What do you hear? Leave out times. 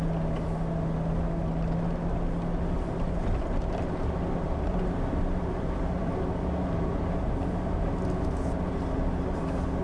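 Jeep Wrangler engine running steadily while it drives a rough dirt road, with low road rumble and a few light clicks and rattles.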